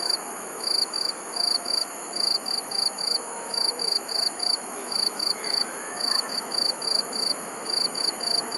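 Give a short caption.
Crickets chirping at night.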